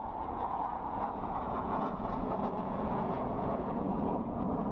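Loud, steady jet engine noise from four Blue Angels F/A-18 jets flying a low pass in diamond formation.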